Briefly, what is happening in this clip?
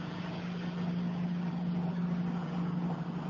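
PE film agglomerator running: its motor and rotor blades spin in the drum, making a steady low hum over a dense churning noise.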